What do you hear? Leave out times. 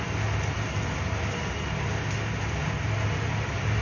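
Steady low rumbling background noise that holds an even level, with no distinct events.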